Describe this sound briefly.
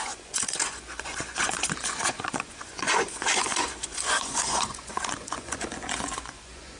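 A cardboard surprise-egg box being opened by hand: a run of small clicks, scrapes and crinkles as the flaps are pulled open and the foil-wrapped chocolate egg is slid out.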